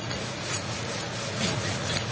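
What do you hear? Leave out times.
Wooden rolling pin rolling out corn-flour (makki) paratha dough.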